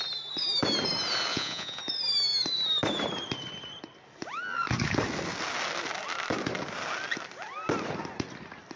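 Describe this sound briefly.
Fireworks display: repeated sharp bangs of shells bursting all through.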